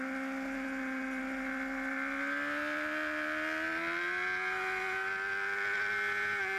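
Honda sport bike engine at high revs under way, heard from on board. The engine note climbs steadily for several seconds, dips sharply for an instant near the end, then recovers and eases off.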